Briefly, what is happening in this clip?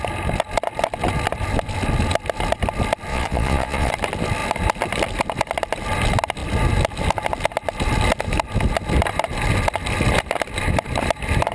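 Bicycle riding along a paved path, picked up by the rider's action camera: a dense, irregular rattle and knocking from road vibration.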